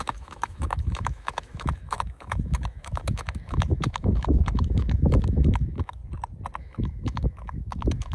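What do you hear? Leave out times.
A horse's hooves clip-clopping on an asphalt road at a steady gait, a quick even train of sharp clicks.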